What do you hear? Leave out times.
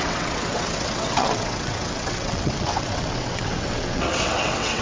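Steady engine noise, like a motor vehicle idling.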